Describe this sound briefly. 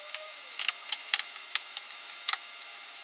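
Irregular light clicks and knocks of a plastic pipe frame and latex sheeting being handled on a wooden workbench, over a steady hiss.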